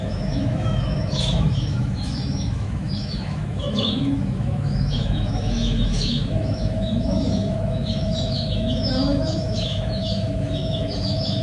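Budgerigars chirping and chattering in quick, short high calls throughout, over a low background rumble; a faint steady hum comes in about halfway through.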